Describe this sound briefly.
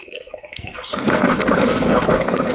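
Plastic toy tractor rattling as it is rolled over the ground.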